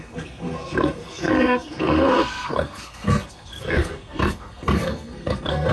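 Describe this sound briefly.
Piglets squealing and grunting as they jostle to suckle from the sow, with many short, pitched squeals over lower grunts.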